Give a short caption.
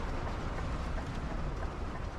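Inside a truck cab in heavy rain: a steady hiss of rain on the windshield and roof with the wipers running, over the low rumble of the truck's engine and tyres on a wet road.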